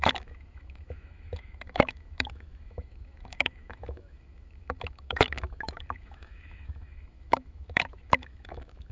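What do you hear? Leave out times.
Small waves slapping against a GoPro's waterproof housing as it bobs at the sea surface.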